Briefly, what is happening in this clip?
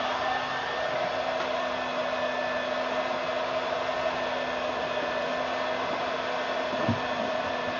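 Electric heat gun running steadily, a constant hum under an even rush of air, heating a plastic car bumper to soften it so a dent can be pushed out. A few faint knocks come through it.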